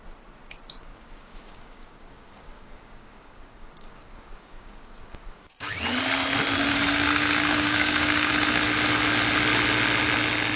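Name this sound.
hand mixer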